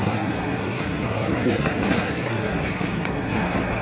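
Steady ambient noise of a large store showroom, an even rumbling hum with a few faint clicks and a brief high ping a little over three seconds in.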